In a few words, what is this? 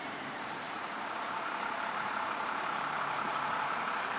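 siren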